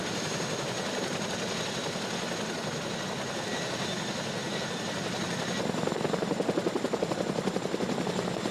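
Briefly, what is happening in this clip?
CH-47 Chinook tandem-rotor helicopter running with its rotors turning, a steady engine whine over the rotor noise.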